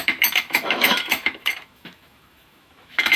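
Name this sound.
ratchet wrench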